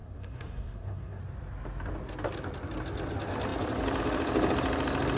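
Domestic electric sewing machine stitching a short seam: a few light clicks, then the motor and needle start about one and a half seconds in and run up to a fast, even stitching rattle that stops near the end.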